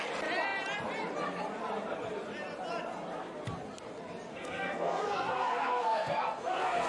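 Several men's voices shouting and calling over one another on a football pitch during open play, as players and bench call out in an otherwise empty stadium.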